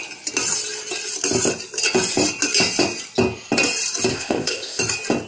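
Metal spoon stirring sugar syrup in a stainless steel pot, clinking and scraping against the bottom and sides again and again.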